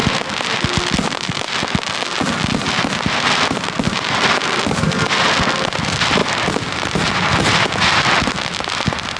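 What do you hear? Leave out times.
Aerial fireworks display: dense crackling and popping of bursting shells.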